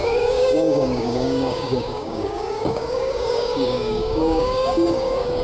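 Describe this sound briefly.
Several nitro-powered RC race cars lapping together, their small engines repeatedly revving up and dropping back in overlapping high-pitched whines as they accelerate and brake through the corners.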